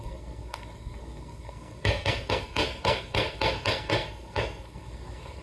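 Plastic ladle tapped against a metal cooking pot, about a dozen quick, sharp taps over roughly two and a half seconds.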